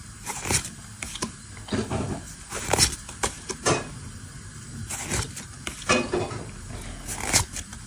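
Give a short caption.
Pokémon trading cards being handled.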